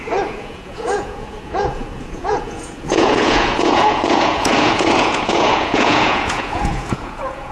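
A dog barking over and over, fainter barks about every three-quarters of a second at first, then louder, quicker barks, two or three a second, from about two and a half seconds in, tailing off near the end.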